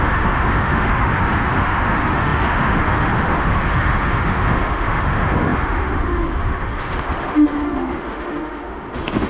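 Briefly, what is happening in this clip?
Dualtron Thunder 3 electric scooter riding at speed: steady wind rush and road noise.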